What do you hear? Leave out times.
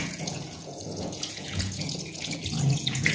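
Water running from a tap into a sink, with irregular splashes as a face is washed and rinsed by hand.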